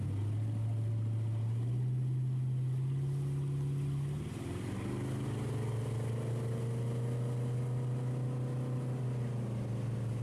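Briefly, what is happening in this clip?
Motorboat engine speeding up as it pulls a towable tube.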